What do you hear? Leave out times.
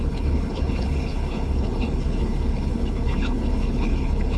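A person chewing a mouthful of food with small wet mouth clicks, inside a closed car cabin, over a steady low hum.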